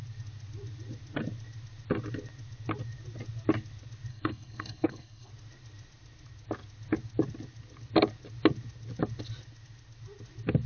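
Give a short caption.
A barn owl moving about inside a wooden nest box.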